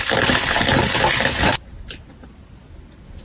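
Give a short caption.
Plastic bag crinkling and red pepper powder pouring through a paper funnel into a glass spice jar.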